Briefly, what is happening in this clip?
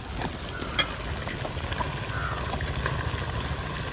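Fish frying in hot oil in an aluminium pot: a steady bubbling sizzle.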